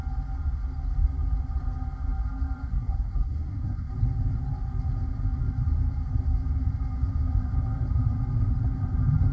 Kaliningrad, Russia, long supporting wire
contact microphone on a long supporting wire of bridge's construction